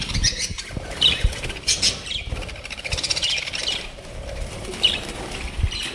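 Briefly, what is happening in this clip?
Budgerigars in a wire aviary chirping in quick, repeated calls, with several bouts of wings flapping.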